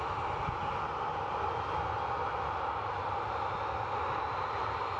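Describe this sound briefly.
Boeing 737-800's CFM56-7B turbofan engines running steadily as the jet moves onto the runway.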